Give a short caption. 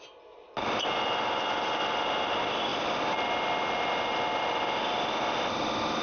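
A few sharp metal clinks and taps.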